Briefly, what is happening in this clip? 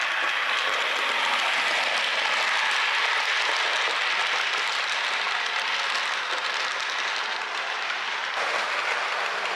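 OO gauge model train running along the track, its wheels rattling on the rails.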